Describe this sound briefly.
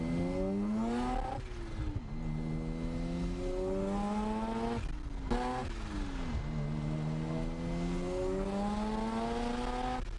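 Mazda RX-7 FD's 13B rotary engine accelerating hard through the gears, heard from inside the cabin.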